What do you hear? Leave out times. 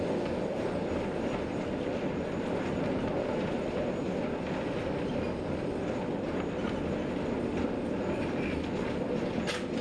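Streetcar running along its rails, heard from inside the car: a steady rumble with scattered sharp clicks.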